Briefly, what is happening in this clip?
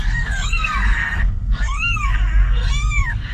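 Very young kittens mewing: thin, high calls, first a few drawn-out ones.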